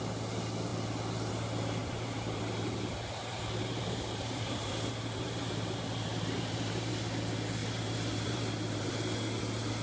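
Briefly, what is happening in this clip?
Large diesel-powered portable grinder running at a steady, loud drone while an excavator feeds it demolition debris.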